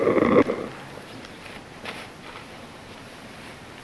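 A brief voice-like call, about half a second long, right at the start, then faint, scattered rustling of hay being forked onto a haystack with wooden pitchforks.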